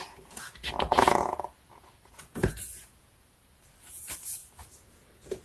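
Soft paper handling: pages of a glossy photo book riffled and turned, with a single dull knock about two and a half seconds in as the book is closed or set down on the table, then a light papery rustle.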